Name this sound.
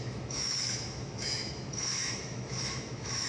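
metal scraping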